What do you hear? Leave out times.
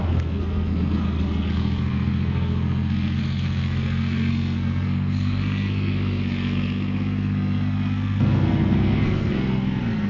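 Leopard 2A7V tank's diesel engine running steadily, its tone changing abruptly at several cuts between shots.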